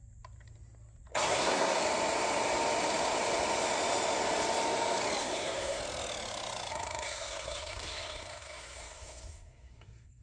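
Ozito sliding compound mitre saw switched on about a second in, its blade cutting through a white wooden slat at full speed, then released so the motor winds down, its whine falling in pitch for about four seconds until it stops.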